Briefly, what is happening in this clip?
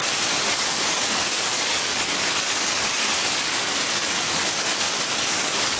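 Steady hiss of heavy rain and hail pouring down.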